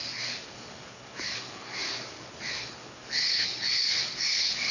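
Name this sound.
bird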